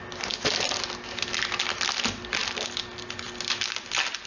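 A clear plastic sleeve wrapped around a sheet of cardstock crinkles and rustles as it is handled. The crackles are irregular, with a sharper one near the end.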